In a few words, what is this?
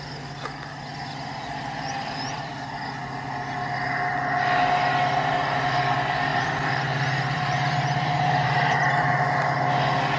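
diesel locomotive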